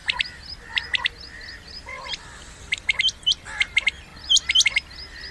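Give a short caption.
Common quail calling: quick runs of short, sharp, high calls repeating throughout. A recording of the kind played as a lure to draw quail in for hunting.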